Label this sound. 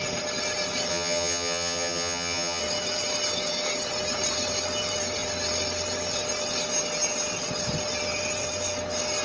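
welding arc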